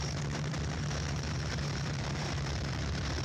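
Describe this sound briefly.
P-51 Mustang's V12 piston engine running steadily, heard from inside the cockpit, a constant loud drone mixed with rushing air.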